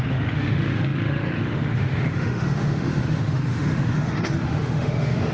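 Motorcycle engine running steadily while riding, mixed with wind and passing street-traffic noise.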